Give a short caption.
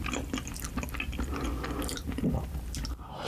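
Close-up eating sounds: chewing with many small mouth clicks.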